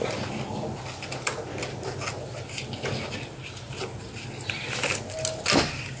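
Hand tools and parts being handled while the ABS unit is removed: scattered light clicks and rubbing, with one sharp click near the end.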